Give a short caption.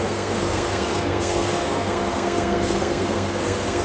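Steady rush of air with a faint hum from paint spray-booth extraction and ventilation machinery.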